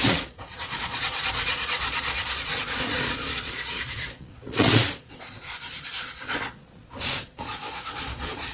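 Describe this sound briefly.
A nearly dry paintbrush scrubbed in quick, short back-and-forth strokes across a wooden box lid, with brief pauses between runs of strokes.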